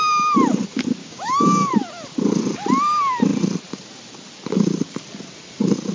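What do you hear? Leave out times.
A nursing cat and her 8-day-old kittens purring in steady rhythmic breaths.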